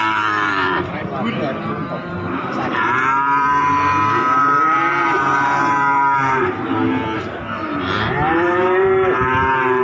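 Cattle mooing: several long, loud calls that overlap, one at the start, a long one from about three seconds in, and another near the end.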